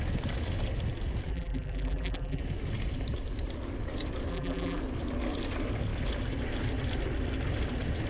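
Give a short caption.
Wind rushing over a chest-mounted GoPro's microphone on a fast mountain-bike descent, with steady tyre rumble on dirt singletrack and the bike's frequent small clicks and rattles over bumps.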